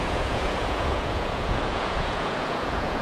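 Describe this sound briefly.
Sea surf washing onto a beach, with wind buffeting the microphone.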